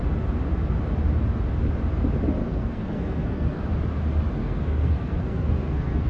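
Wind rumbling on the microphone, a low fluttering rumble over a steady outdoor background hiss.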